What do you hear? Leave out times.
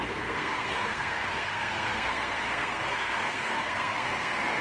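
Steady road and traffic noise of a moving car, heard from inside the vehicle.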